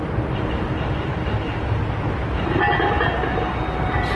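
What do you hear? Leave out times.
A steady low rumble, with short, effortful vocal sounds from a man squatting a heavy barbell.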